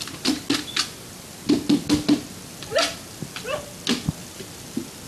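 A boxer dog's paws and claws knocking and clattering a plastic frisbee against a tiled floor in an irregular series of sharp knocks, loudest in a quick cluster about two seconds in. Two short rising squeaks come around the middle.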